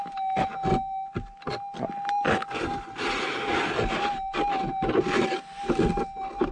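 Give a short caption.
Minelab SDC 2300 gold detector's steady threshold tone, with small wobbles in pitch, while its coil brushes and knocks over gravel and quartz stones.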